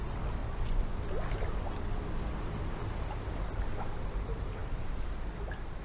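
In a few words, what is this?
water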